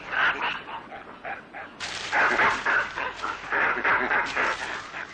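Several rhesus macaques calling in a squabble: a rapid run of short calls, loudest around the middle. These are the vocal, ritualized threats of a dispute between macaques.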